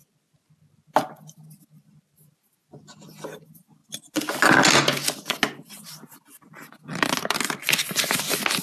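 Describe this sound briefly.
Board game pieces and cardboard board being handled on a table.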